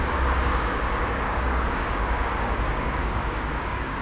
berlin, yorckstraße, underpass to schöneberg